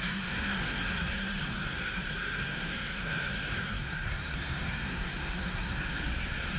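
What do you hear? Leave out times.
Kawasaki Zephyr 750's air-cooled inline-four engine running on the road.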